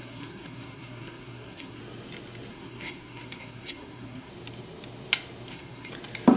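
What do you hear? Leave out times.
Hands handling a loudspeaker woofer and its lead wires.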